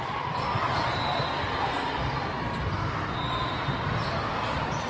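Echoing gymnasium ambience during a volleyball match: balls being hit and bouncing on the court over a steady hubbub of players and spectators.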